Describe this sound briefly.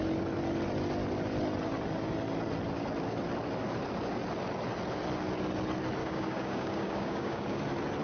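Motorcycle engine running at speed under heavy wind rush over the microphone.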